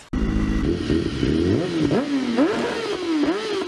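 Motorcycle engine accelerating hard through the gears. It starts suddenly a moment in, and its pitch climbs and drops at each of several upshifts.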